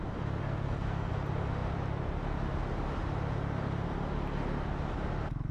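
Triumph Speed 400's single-cylinder engine running at a steady cruise, with steady wind and road noise rushing over the microphone.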